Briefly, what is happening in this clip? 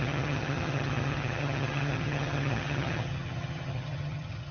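Tractor engine running steadily while towing a trailer over rough ground, with a few short knocks and rattles.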